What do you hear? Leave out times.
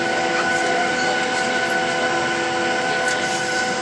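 Cabin noise of a Boeing 737-900ER taxiing, its CFM56-7B engines at idle: a steady hiss of air with several constant whining tones.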